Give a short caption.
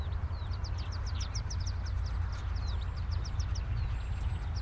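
A wood duck hen calls to her ducklings on the ground below the nest box. Runs of quick, high, thin peeping notes repeat again and again over a steady low rumble.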